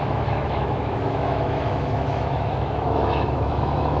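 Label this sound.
engine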